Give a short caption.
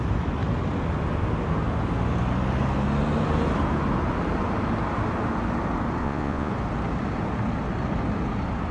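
Diesel engine of a Volvo FMX fire truck running and pulling away.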